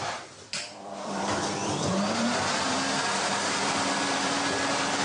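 A couple of knocks, then a vacuum cleaner is switched on about a second in: its motor winds up with a rising whine and then runs steadily.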